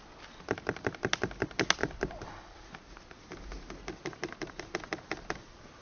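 Two runs of quick, evenly spaced light taps, about ten a second: the first starts about half a second in and the second about three and a half seconds in.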